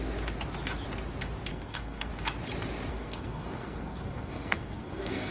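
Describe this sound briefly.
Irregular small clicks and taps of metal and plastic air-rifle parts being handled and fitted together during reassembly of a Gamo Swarm.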